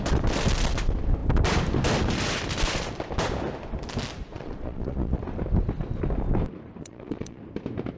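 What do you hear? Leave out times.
Fireworks going off.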